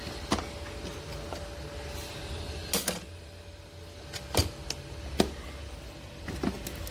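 Roborock S7 MaxV robot vacuum running across a wooden floor, a steady motor hum with a held tone. Several sharp knocks come through it at irregular intervals, and the sound cuts off suddenly just before the end.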